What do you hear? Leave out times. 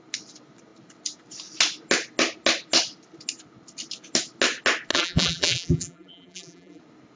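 Hands handling a trading-card pack: scattered soft clicks and rustles.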